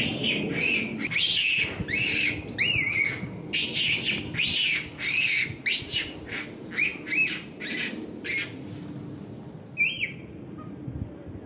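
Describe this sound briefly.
Rhesus macaques screaming in a squabble.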